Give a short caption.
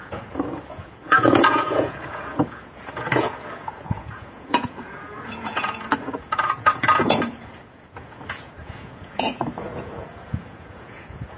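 Quince slices and pomegranate seeds being dropped and poured into large glass jars: irregular clinks and knocks on the glass, with a small drinking glass tapping the jar rim.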